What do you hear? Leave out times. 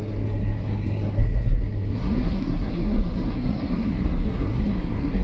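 Steady road noise of a car at highway speed, heard from inside, with tyre and engine drone.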